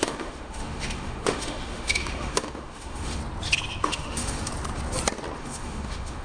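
Tennis rally on an outdoor hard court: a string of sharp racket-on-ball strikes and ball bounces, about one every half second to second, with some short shoe squeaks. A steady low rumble runs underneath.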